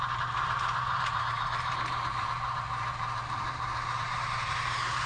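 HO-scale Bachmann model of the Central Pacific Jupiter steam locomotive running in reverse on its track. It starts moving at the outset and keeps up a steady whir of motor and wheels.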